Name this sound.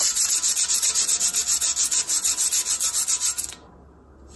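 brazing torch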